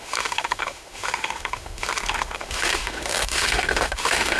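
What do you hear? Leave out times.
Wooden spindle of a pump drill grinding and squeaking in the notch of a wooden hearth board, in quick repeated strokes as the drill is pumped.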